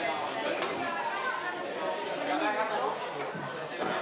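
Restaurant chatter: many diners' voices talking over one another in a large dining room, with no single voice standing out.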